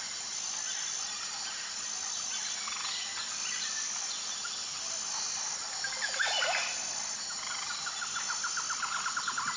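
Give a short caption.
Outdoor bird chirps and calls over a steady, evenly pulsing high-pitched drone.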